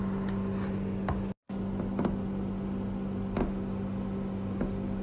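Steady low electrical hum with a few faint clicks and taps from handling plastic containers and a scoop, cut by a brief silent dropout about one and a half seconds in.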